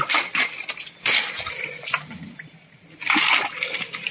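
Machete chopping and splitting an asam payak palm stalk to open it up to the palm heart: a run of sharp chops and cracks, the loudest about a second in, with a quick cluster of strikes near the end.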